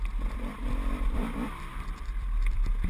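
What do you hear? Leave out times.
KTM enduro motorcycle engine running as it is ridden along a rough, muddy trail, with steady wind rumble on the microphone and frequent knocks from bumps in the track.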